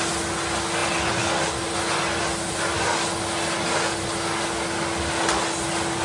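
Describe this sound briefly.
A 1985 cylinder vacuum cleaner running with a steady motor hum and a constant whine. Its hiss of suction swells and fades as the floor tool is pushed back and forth over carpet.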